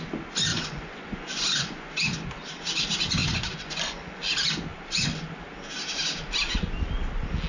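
Large RC steering servo driving 3D-printed spur gears that swivel an electric trolling motor's shaft, moving in about a dozen short, irregularly spaced bursts as the transmitter's steering wheel is turned back and forth.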